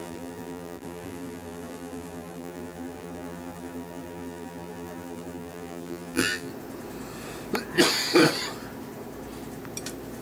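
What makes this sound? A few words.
background hum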